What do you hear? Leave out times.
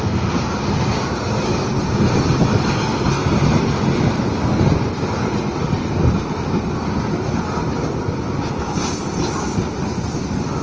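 Coal hopper wagons of a freight train rolling past on the rails.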